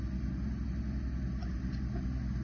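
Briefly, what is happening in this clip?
2021 JCB 16C mini excavator's diesel engine running steadily while the hydraulic arm and bucket are worked.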